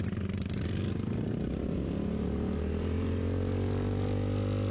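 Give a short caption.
Honda Rancher 420 ATV's single-cylinder engine revving up and easing off repeatedly while it drives through shallow muddy water, with water splashing around the tyres.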